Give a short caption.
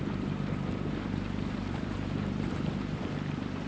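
Motorboat engine running steadily under way, a constant low hum, with the rush of water and wind noise over it.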